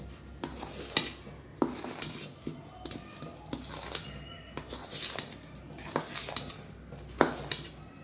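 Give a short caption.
Kitchen knife cutting steamed egg into cubes in a stainless steel bowl, its blade tapping and scraping on the bowl's metal bottom in scattered sharp clicks.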